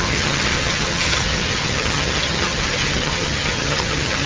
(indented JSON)
{
  "title": "Berlin Bürknerstr., backyard window - Hinterhof / backyard ambience, summer rain",
  "date": "2022-08-18 18:40:00",
  "description": "18:40 Berlin Bürknerstr., backyard window - Hinterhof / backyard ambience",
  "latitude": "52.49",
  "longitude": "13.42",
  "altitude": "45",
  "timezone": "Europe/Berlin"
}